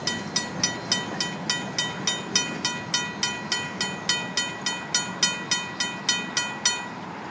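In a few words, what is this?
crossing bell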